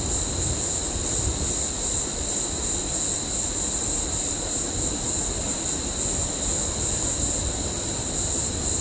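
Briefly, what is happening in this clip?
Steady insect chorus: a continuous high-pitched trill with a fainter, lower whine, over a low rumble.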